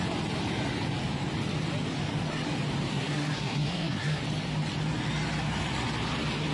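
Steady road traffic noise: vehicle engines and tyres on the road, with a constant low hum underneath.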